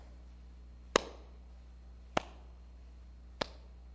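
Slow hand claps, sharp and evenly paced, about one every second and a quarter.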